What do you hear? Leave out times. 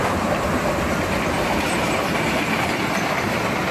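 Freight train of covered wagons, hauled by an electric locomotive, approaching and passing close by, with wheels rumbling and clacking on the rails.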